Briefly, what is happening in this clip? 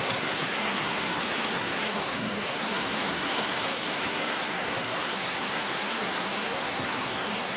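Flowing river water, a steady rushing hiss with no breaks.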